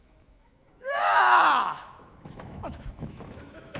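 A person's loud, high-pitched wordless cry, about a second long, about a second in, wavering and dropping in pitch at its end, followed by a few faint knocks.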